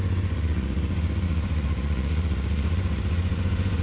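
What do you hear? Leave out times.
CFMOTO 450SS parallel-twin engine idling through its stock muffler, loud and steady.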